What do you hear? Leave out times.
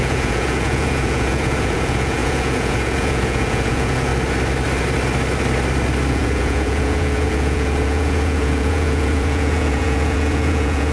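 Light single-engine airplane's engine and propeller heard from inside the cockpit, a steady loud drone in flight.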